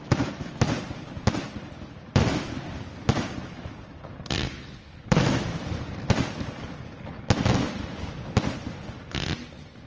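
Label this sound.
fireworks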